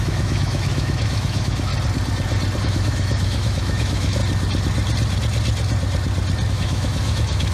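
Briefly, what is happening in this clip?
Canadian Pacific diesel-electric locomotive engine running hard with a steady low rumble as it hauls a freight train, a sign that its turbocharger has blown and is spitting fire and black smoke from the exhaust stack.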